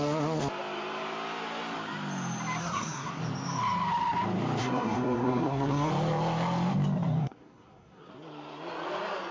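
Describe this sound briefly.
Rally cars at racing speed on a tarmac stage, two passing one after the other; each engine's pitch climbs and drops again and again as the driver shifts gears and lifts for the bend.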